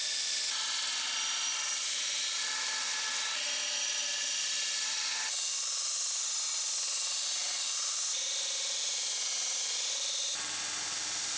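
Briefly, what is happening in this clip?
Belt grinder running with the edge of a firefighter's axe held against the abrasive belt: a steady grinding hiss of steel being sharpened, its tone changing several times. A couple of knocks come just before it settles in.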